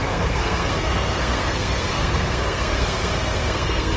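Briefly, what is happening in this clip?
Handheld hair dryer blowing steadily on high as hair is dried over a round brush, with a faint high whine above the rush of air.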